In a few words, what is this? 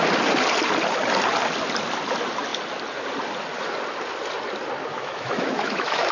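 birds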